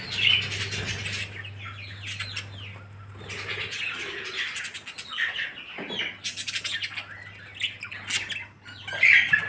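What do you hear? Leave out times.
A flock of budgerigars chattering, with many overlapping short chirps and warbles and occasional wing flapping.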